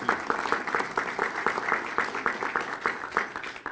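Audience applauding: a dense patter of hand claps that thins out and stops near the end.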